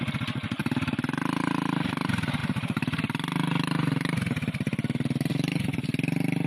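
A small step-through motorcycle's engine running under a heavy load of oil palm seedlings, its revs rising and falling as it is worked over rough ground.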